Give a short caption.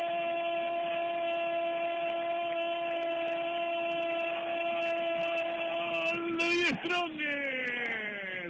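Spanish-language football commentator's long goal cry.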